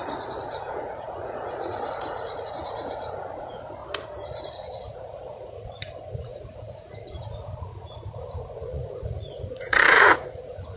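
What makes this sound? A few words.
crow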